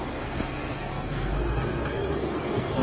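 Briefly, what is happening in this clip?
Wheel loader's diesel engine running steadily.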